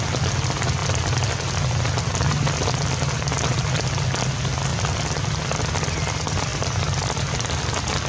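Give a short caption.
Steady rain falling: an even hiss that does not let up, with a steady low hum underneath.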